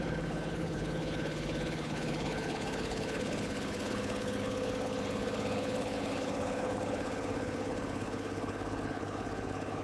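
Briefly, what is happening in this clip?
Engine running steadily as a heavy Schnabel railcar train rolls slowly past, with a constant thin high tone above it.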